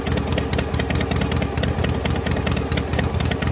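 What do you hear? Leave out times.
Miniature belt-driven flour mill and the small motor of the toy tractor driving it, running steadily while grinding grain into flour: a steady hum with a fast, even rattle.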